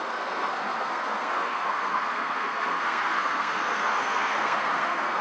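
Steady jet engine noise from a rear-engined regional jet on final approach, swelling slightly about three and a half seconds in.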